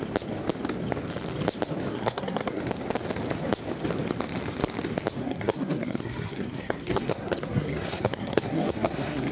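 Fireworks and firecrackers going off nonstop: many sharp cracks and bangs at irregular, close intervals over a continuous crackling din.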